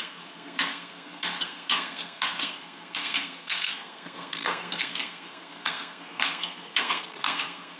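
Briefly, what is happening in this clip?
Metal spatulas chopping and tapping on a steel ice cream cold plate, working the base into rolled ice cream.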